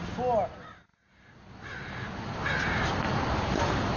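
Birds calling outdoors, with a short drop to silence about a second in, and a single sharp crack near the end.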